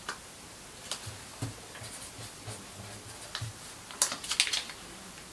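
Light clicks and taps of small objects being handled on a desk. A cluster of sharper clicks comes about four seconds in, over a quiet room.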